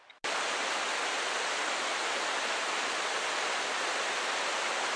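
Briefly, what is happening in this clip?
Mountain creek cascading over boulders in a small waterfall: a steady rush of water.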